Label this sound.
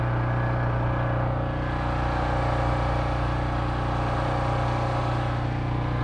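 engine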